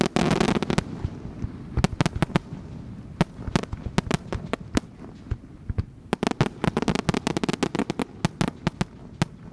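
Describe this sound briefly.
Aerial firework shells bursting in rapid succession: dense overlapping booms and sharp cracks over a low rolling rumble.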